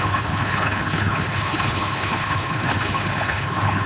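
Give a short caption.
Wood lathe running steadily with a turned wooden spindle spinning on it: a constant low hum with a thin steady whine above it.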